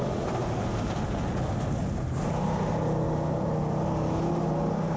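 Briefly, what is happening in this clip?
Limited modified race car's V8 engine heard from inside the cockpit, running at part throttle on a slow caution lap. Its pitch steps up and down several times as the throttle is opened and eased.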